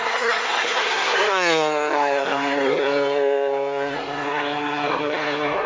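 Rally car passing at speed, its engine note dropping in pitch about one and a half seconds in as it goes by, with a brief burst of noise at that moment. It then holds a lower steady note as it drives away.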